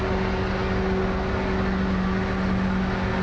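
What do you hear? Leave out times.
Pulling truck's engine held wide open at one steady pitch as it drags the weight sled down the track.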